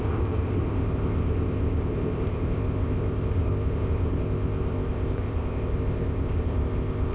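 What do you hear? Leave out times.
An engine idling steadily with a deep, even hum, with a few faint light clicks over it.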